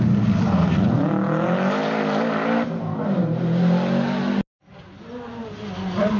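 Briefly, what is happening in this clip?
Rally cars accelerating hard past the stage in six short segments, each broken off abruptly. Each engine climbs in pitch and drops back at every gear change.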